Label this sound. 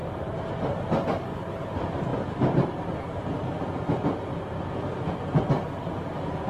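clatter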